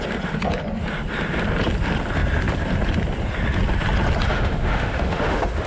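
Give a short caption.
Mountain bike descending a dirt singletrack at race pace: tyres rolling over dirt and roots and the bike rattling and clattering, as a steady rushing noise throughout.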